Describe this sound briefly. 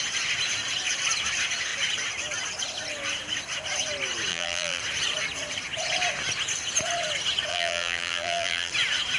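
Evening chorus of many birds chirping densely and continuously, roosting birds in a palm tree.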